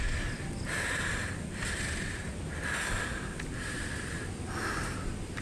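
A man breathing hard, in and out about once a second, winded from climbing steep stone steps.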